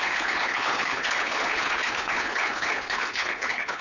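Audience applauding, many hands clapping at once, slowly dying away toward the end.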